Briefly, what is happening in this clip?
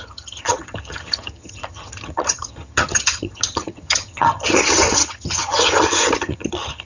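Close-up eating sounds of a mouthful of rice and fish curry eaten by hand: wet chewing and smacking with short irregular clicks and crunches.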